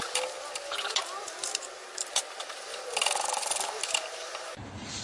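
Light metal clicks and knocks as a centre is handled and fitted into a lathe tailstock's drill chuck, with a sharp click about a second in and another near the middle, then about a second of rapid metallic ticking from the chuck being worked.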